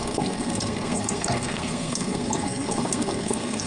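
Water running from a kitchen faucet into a sink while hands rinse a bunch of fresh dill under the stream: a steady rush with small scattered splashes and ticks.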